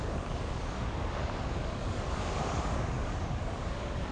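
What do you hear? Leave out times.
Airflow rushing over the microphone of a paraglider pilot in flight: a steady, unbroken rumble of wind noise, heaviest in the low end.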